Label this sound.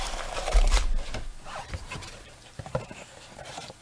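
card pack wrapper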